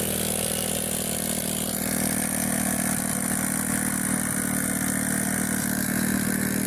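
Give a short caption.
Motorcycle engine of a homemade walk-behind mini tractor running steadily while it pulls its plough through dry soil.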